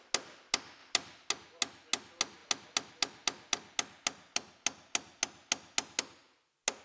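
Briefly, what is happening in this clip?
Hammer striking a nail punch to drive an old copper nail out of a wooden boat's hull planking.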